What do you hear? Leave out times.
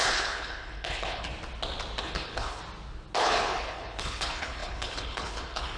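Body percussion.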